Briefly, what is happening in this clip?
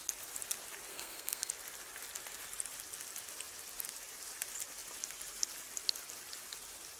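Burgers and onions frying in an oiled frying pan over a campfire, sizzling steadily with many scattered small pops and crackles.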